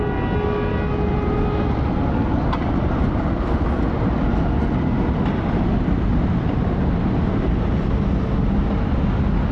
[IIIV+tdr] - Vukov spomenik, plato
Serbia, 29 October 2011, 17:31